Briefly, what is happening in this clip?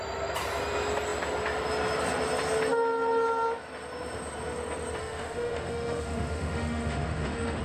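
Twin WDG-4 diesel locomotives hauling a BCNA freight train past at a station.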